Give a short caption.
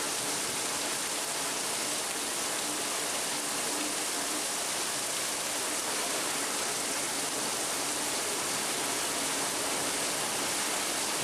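Heavy thunderstorm rain pouring down in a steady, even rush.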